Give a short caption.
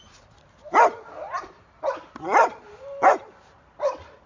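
Belgian Malinois giving about nine short, high-pitched barks and yelps, spaced irregularly.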